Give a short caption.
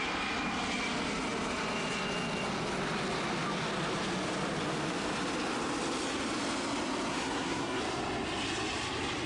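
Boeing 787 twin-engine jet airliner on final approach with gear down.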